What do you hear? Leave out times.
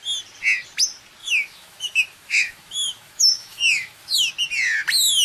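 Green-winged saltator (trinca-ferro) singing.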